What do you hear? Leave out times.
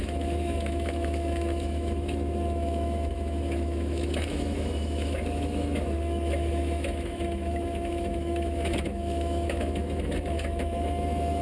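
Bobcat E50 mini excavator's diesel engine running steadily under load, with a steady whine over the low rumble, and wood cracking and splintering at intervals as trees and brush are pushed over.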